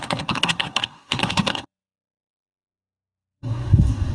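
Rapid run of clicks, like fingers typing on a keyboard, for about two seconds with one short break, then cut off abruptly. A single dull thump about four seconds in.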